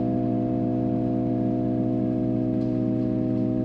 Sound effects > Other mechanisms, engines, machines
Various machines, mechanisms, motors and devices, exploratorium recording project zoom F3/immersive soundscapes ORTF